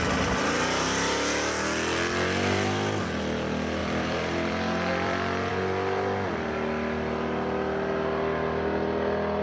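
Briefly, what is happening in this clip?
The naturally aspirated 385 small-block Chevrolet V8 of a Fox-body Mustang drag car is held on the two-step rev limiter at the line.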